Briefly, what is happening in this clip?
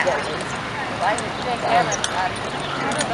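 Indistinct background voices of people talking, with a few sharp knocks of a horse's hooves on a wooden trail-obstacle box as the horse turns on it.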